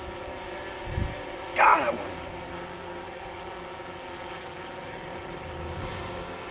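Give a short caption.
Steady hum of a hovering camera drone's propellers, with several even pitches held throughout.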